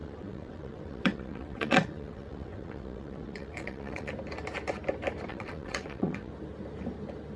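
Light handling clicks and taps as a fabric lampshade is fitted and adjusted on an IKEA Årstid table lamp: two sharper knocks near the start, then a quick irregular run of small clicks, over a low steady room hum.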